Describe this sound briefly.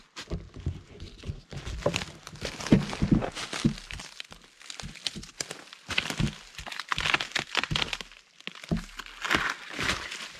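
Dry twigs and dead brush rustling and snapping close to the microphone, with dull knocks, from someone moving through dead undergrowth.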